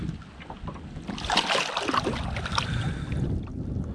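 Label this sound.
fish splashing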